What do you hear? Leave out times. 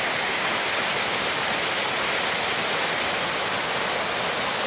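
Mountain waterfall rushing over boulders: a steady, loud wash of whitewater.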